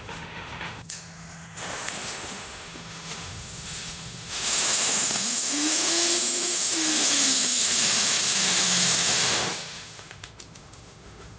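Small category 1 'Whizzly' firework burning: its fuse fizzes, then about four and a half seconds in it bursts into a loud hiss of spraying sparks with a faint whirring tone that rises and falls. The hiss lasts about five seconds and then dies away, leaving a few small clicks.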